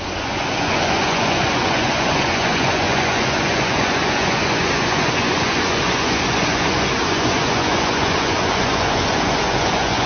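Shallow rocky creek running over and between stones: a steady rush of water that swells up in the first second and then holds even.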